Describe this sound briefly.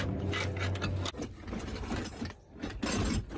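Clicks and light rattles of loose wiring and plastic tailgate trim being handled.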